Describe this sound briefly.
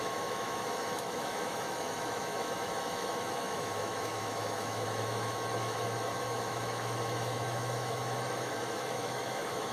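Forge air blower running steadily: an even hiss with a thin high whine.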